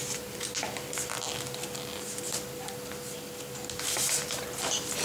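Folded sheet of paper rustling and brushing against a hard countertop as fingers press and smooth the creases of a paper plane, with scattered light ticks and a faint steady hum underneath.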